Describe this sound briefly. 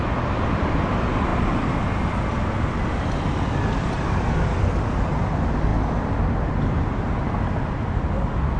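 Road traffic: steady tyre and engine noise of passing cars.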